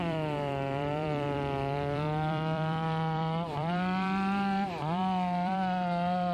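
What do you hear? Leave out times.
FPV racing drone's electric motors and propellers whining, the pitch rising and falling as the throttle changes.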